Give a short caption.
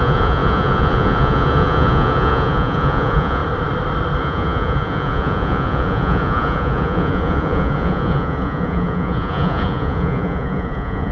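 Motorcycle engine running under way, mixed with wind rush on the microphone.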